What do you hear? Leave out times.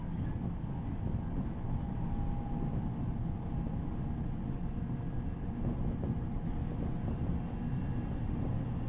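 Onboard running sound of a JR East 701 series electric train with renewed VVVF traction equipment, heard inside the motor car: a steady rumble of wheels on rail with faint, nearly level motor and inverter tones above it.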